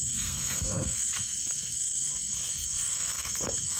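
Steady high-pitched chirring of night insects, crickets, with soft crinkles and knocks of fish being pushed around on a plastic sack by hand, one sharper knock near the end.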